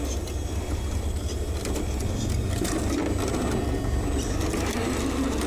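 Axial SCX10 III Gladiator RC crawler's electric motor and drivetrain whirring steadily at crawl speed, with scattered light clicks and scrapes from its tyres on sandstone rock.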